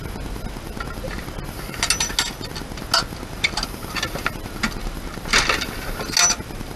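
Irregular clicks and knocks of a battery and its connector being handled and forced into an RC car's battery compartment, with the sharpest click around six and a half seconds in.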